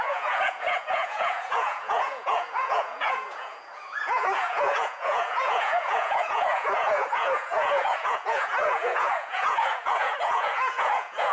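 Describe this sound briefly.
A pack of leashed boar-hunting dogs barking and yelping all together without a break, many dogs overlapping.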